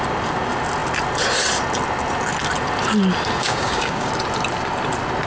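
A person biting into and chewing a sauced barbecue chicken drumstick, with small wet mouth clicks and a short noisy bite about one and a half seconds in. A brief low "mm" hum comes a little past the middle.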